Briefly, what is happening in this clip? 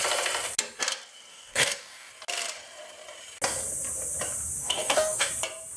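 Clicks, knocks and rattles of a plastic engine shroud on a small single-cylinder mini bike engine being unfastened and pulled off by hand.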